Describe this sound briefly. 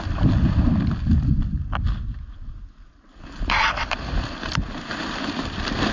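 Footsteps pushing through dense dry cattails and marsh grass: stalks crunching and swishing against legs and clothing in uneven waves, with a few sharp snaps of breaking stems.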